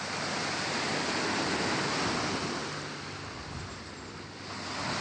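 Small lake waves washing up on a sandy shore, a steady rush that swells, eases off past the middle and swells again near the end.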